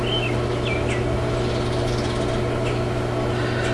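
A steady low hum, with a few faint, short bird chirps in the first second or so.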